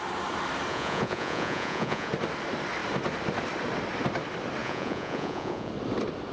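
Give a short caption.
Siemens Desiro electric multiple unit passing close by on the running line, its rolling noise building up, peaking with a run of sharp clicks as the wheels cross rail joints and points.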